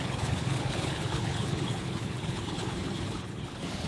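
Homemade tank's engine running steadily with a low rumble as the tank creeps forward on its tracks.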